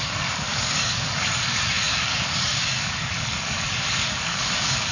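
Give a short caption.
Mil Mi-17 twin-turbine helicopter running on the ground with its main rotor turning, ahead of lift-off: a steady, loud mix of engine and rotor noise.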